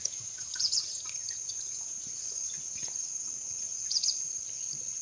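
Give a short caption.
Natural ambience in a rocky ravine: a steady high-pitched insect-like buzz.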